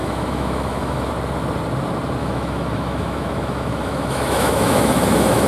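Sea surf and wind at the shoreline, a steady wash with a low rumble; about four seconds in a wave breaks and washes up the beach, louder and hissier.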